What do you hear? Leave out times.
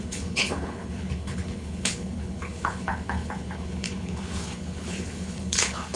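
A comb drawn through long hair close to the microphone: repeated scratchy strokes and small clicks.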